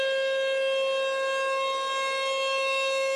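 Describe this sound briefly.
American Signal T-135 rotating outdoor warning siren sounding a steady single-tone test alert. Its one unbroken pitch swells and fades as the horn turns toward and away.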